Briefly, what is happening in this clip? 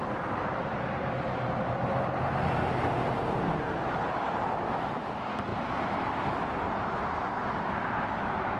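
Motorway traffic passing below: heavy lorries and cars, a steady rush of tyre noise with diesel engines running, swelling and easing as vehicles go by.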